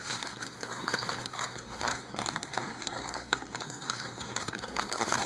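Clear plastic zip-top bag crinkling and rustling as hands handle it, with many small sharp clicks from the broken light-bulb glass shifting inside.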